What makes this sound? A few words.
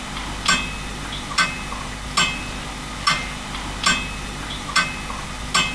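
clock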